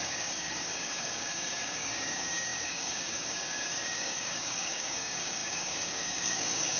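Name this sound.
gas torch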